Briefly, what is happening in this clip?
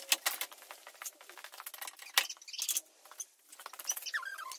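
Metal hand tools and loose parts clicking, clinking and rattling in irregular bursts as they are handled, with a few short squeaks.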